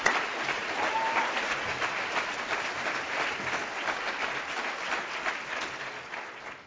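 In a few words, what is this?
applause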